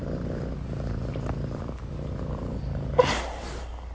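A domestic cat purring faintly and steadily, which stops a little over three seconds in with a brief, louder sound.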